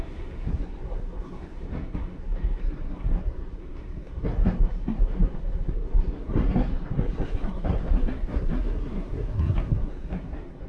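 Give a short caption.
Seibu 6000 series electric train with a Mitsubishi SiC inverter running.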